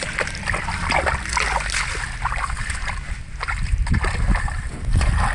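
Footsteps through dry rice stubble and wet mud: irregular crackling of straw with soft squelches, over a steady low rumble.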